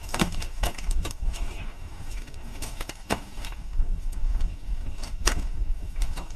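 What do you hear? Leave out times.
Irregular knocks and clatter of fish and gear being handled on the deck of a cod jigging boat, over a steady low rumble.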